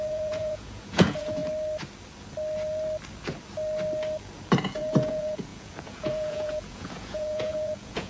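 Telephone busy signal: one steady mid-pitched tone beeping on and off at an even pace, about once a second. A few knocks and thuds of objects being handled sound over it, the loudest about a second in.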